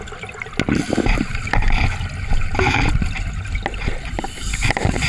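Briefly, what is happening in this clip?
Underwater scuba breathing through an open-circuit regulator.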